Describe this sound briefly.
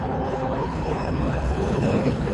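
Kawasaki-Nippon Sharyo C751B metro train running, heard from inside the car: a steady rumble of wheels on the rails.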